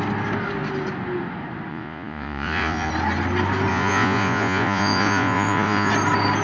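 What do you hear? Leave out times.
Komatsu D70LE crawler bulldozer's diesel engine running under load as it pushes soil. It eases off briefly.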